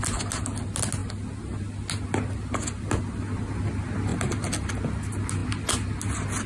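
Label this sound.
cardboard box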